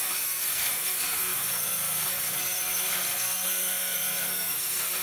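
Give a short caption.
Sainsmart Genmitsu 3018 desktop CNC router running a carving job: its spindle motor gives a steady whine while the bit cuts into a pine board.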